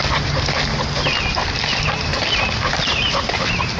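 Short high chirps, repeated every half second to a second, over scattered clicks of footsteps and a dog's collar gear while walking.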